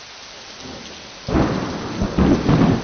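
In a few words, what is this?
thunder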